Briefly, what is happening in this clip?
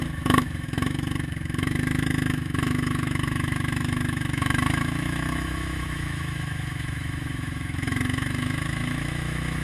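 ATV engines running, with the throttle worked as a quad churns through deep mud.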